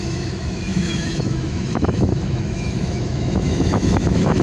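Double-stack container freight train cars rolling past in a continuous low rumble, heard from inside a car. A few sharp clacks come about two seconds in and again near the end.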